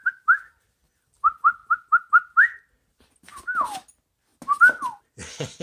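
A person whistling short, rising chirps in two quick runs of about five a second, then two longer sliding whistles, to call Airedale terrier puppies to attention.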